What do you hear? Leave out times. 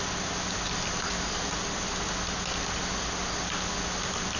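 A few scattered keystrokes on a computer keyboard, sharp single clicks spaced irregularly, over a steady background hiss and low hum.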